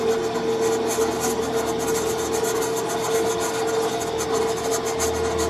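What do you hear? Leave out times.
Drill press running with a steady motor hum while its bit cuts into a small piece of metal square tube held by hand.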